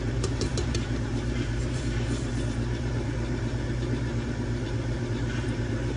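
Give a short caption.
A steady low machine hum.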